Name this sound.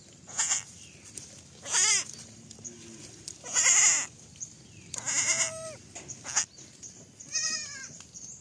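goat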